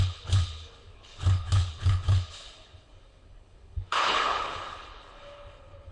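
Airsoft gunfire: two quick strings of about four sharp shots each, with a deep thump on every shot. About three and a half seconds in comes a sudden loud hissing burst that dies away over about two seconds.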